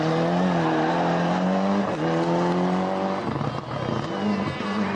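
Toyota Celica GT-Four rally car's turbocharged four-cylinder engine running at high revs, the note held steady with a brief lift about two seconds in. About three and a half seconds in it gives way to a rougher, less even engine sound.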